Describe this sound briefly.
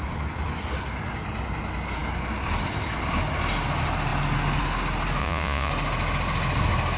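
Garbage truck's engine running as it drives up and slows to a stop at the kerbside bins.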